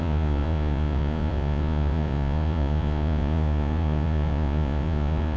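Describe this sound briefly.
Helicopter engine and rotor noise heard from inside the cabin in flight: a loud, steady drone with a few faint steady whines above it.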